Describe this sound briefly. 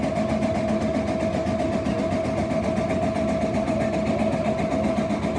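Steam traction engine working under load through a long flat belt into a dynamometer.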